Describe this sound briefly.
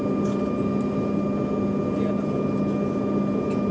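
Embraer E190's GE CF34 turbofan engines idling, heard inside the cabin from a seat over the wing: a steady hum with a constant whine on top. A few faint ticks sound now and then.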